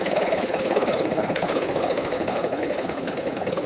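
Game-show prize wheel spinning, its flapper clicking rapidly against the pegs on the rim.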